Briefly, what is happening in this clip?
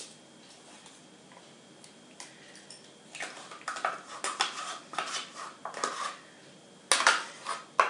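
A plastic yogurt pot being opened and a metal spoon scraping yogurt out of it into a glass bowl, in scattered short scrapes and clinks.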